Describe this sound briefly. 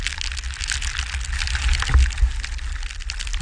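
Wind buffeting an action camera's microphone during a fast powder-ski descent, with skis hissing through deep snow and scattered knocks.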